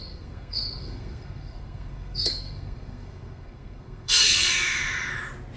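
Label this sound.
coucal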